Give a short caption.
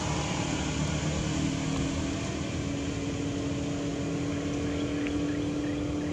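A steady engine drone.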